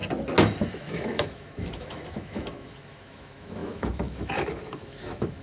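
Metal calf-pen fence panels rattling and clanking as calves push and rub against the bars, in two bouts of quick knocks, the second starting about three and a half seconds in.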